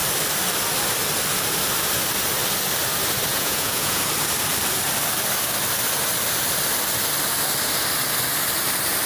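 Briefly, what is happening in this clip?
Waterfall pouring down a rock face: a steady, loud rush of falling water.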